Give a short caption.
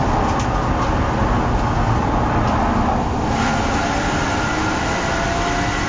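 A BMW M240i race car's turbocharged straight-six, heard from inside the cabin.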